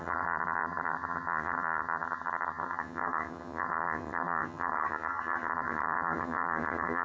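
Eton Elite Executive portable shortwave radio hissing with band noise from its speaker in sideband mode, muting briefly each time the tuning knob clicks a step: a chuffing effect, a characteristic of these newer radios. The dropouts come a few at first, then quicker toward the end as the knob is turned faster.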